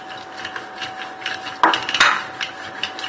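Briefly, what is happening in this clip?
Wooden rolling pin rolling out dough on a stone countertop.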